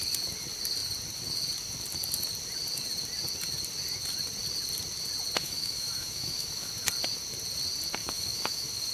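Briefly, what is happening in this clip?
Campfire burned down to glowing embers and small flames, giving scattered sharp crackles and pops over a steady, high-pitched chorus of night insects chirping in an even pulse.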